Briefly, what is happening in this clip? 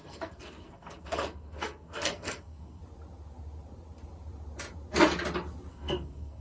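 Plastic clicks and knocks of a wall-mounted split air conditioner's filter and hinged front cover being handled.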